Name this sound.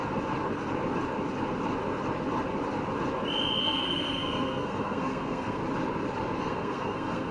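diesel locomotive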